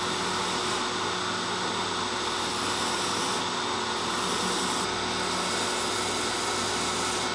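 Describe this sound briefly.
Belt grinder running steadily with a constant motor hum while its abrasive belt sands an axe's leather stacked handle; the gritty hiss comes and goes as the work is pressed onto the belt and lifted off.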